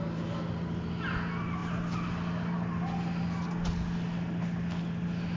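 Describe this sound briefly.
A motor vehicle engine running steadily at one constant pitch.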